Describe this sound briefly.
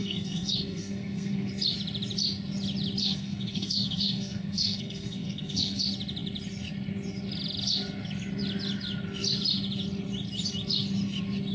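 Small birds chirping in quick, repeated calls over a steady low drone from the Sulzer diesel engine of an LDE2100 (060-DA) diesel-electric locomotive running slowly during shunting.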